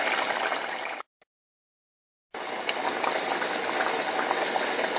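Pot of tomato meat sauce bubbling on the stove: a faint, steady simmer with small pops. About a second in, the sound cuts out to dead silence for just over a second, then the bubbling resumes.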